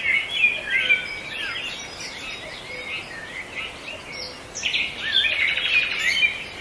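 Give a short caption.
Small birds chirping and twittering in a busy chorus: many short high chirps tumbling over one another, thicker in some spells and sparser in others.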